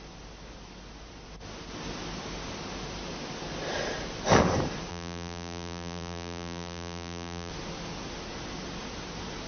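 Steady hiss of room noise, broken about four and a half seconds in by one loud, short breath from a person asleep under a duvet.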